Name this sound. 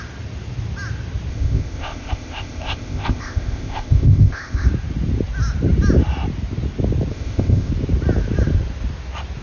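bird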